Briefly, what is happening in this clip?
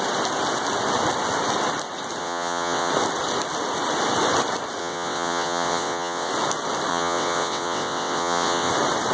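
Heavy rain from a severe thunderstorm pouring down steadily, an even unbroken hiss with no thunder.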